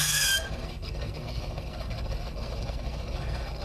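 Rinntech resistance microdrill's motor whining as it drills into timber, dropping slightly in pitch and cutting off about half a second in; faint room tone follows.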